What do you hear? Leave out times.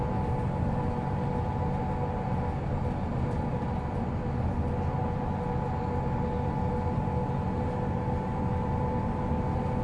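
Solaris Urbino II 18 articulated bus with a ZF Ecomat automatic gearbox, heard on board while driving: a steady engine and road drone.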